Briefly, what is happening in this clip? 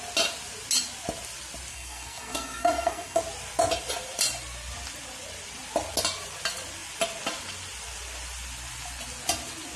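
Puffed rice being stirred into fried onion and tomato in a non-stick frying pan: a light sizzle, with a dozen or so scattered sharp taps and scrapes of a spoon against the pan.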